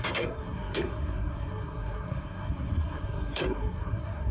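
A few sharp clicks and knocks, the loudest a clank about three and a half seconds in, over a steady low rumble.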